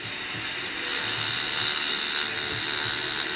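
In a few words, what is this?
dental laser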